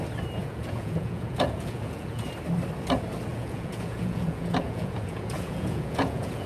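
Pedal boat under way: a steady low rumble of water and wind, with a sharp click about every second and a half from the turning pedal drive.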